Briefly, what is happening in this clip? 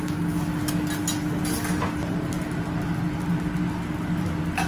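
Metal spatula and spoon tapping and scraping on a steel teppanyaki griddle while egg fried rice and diced vegetables sizzle. The taps are scattered.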